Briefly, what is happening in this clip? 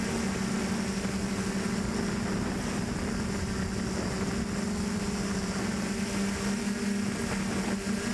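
DJI Flamewheel 450 quadcopter's electric motors and propellers in flight, heard from the onboard camera: a loud, steady buzzing hum that wavers slightly in pitch, with a rushing noise beneath.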